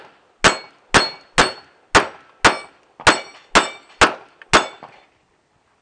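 Springfield MC Operator 1911 pistol firing ten shots in quick succession, about two a second, each shot loud and sharp with a short ringing tail.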